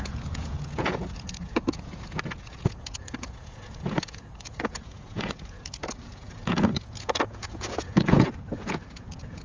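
Irregular light clicks and a few longer scrapes of a Torx screwdriver and small screws being started by hand into an engine cover.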